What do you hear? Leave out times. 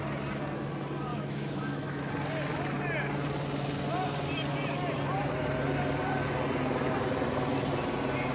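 Crowd of people talking and calling out in a street, with many scattered voices over a steady low mechanical drone.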